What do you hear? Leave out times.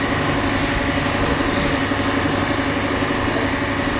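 A steady mechanical hum, like an engine or machine running without change.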